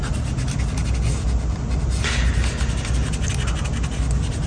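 Alcohol wipe rubbing and scrubbing across the plastic underside of a Razer Viper Ultimate mouse, cleaning off old gunk where the Teflon feet were peeled away. There is a louder swipe about two seconds in.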